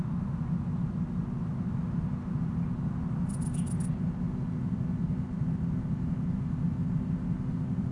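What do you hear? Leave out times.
A vehicle's engine running steadily, a low drone with a humming tone whose pitch dips slightly a few times.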